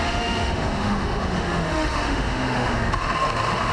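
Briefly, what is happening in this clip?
Vortex ROK 125 single-cylinder two-stroke kart engine at racing speed, heard from onboard the kart. The revs climb steadily along the straights and fall away sharply into the corners, several times over the lap.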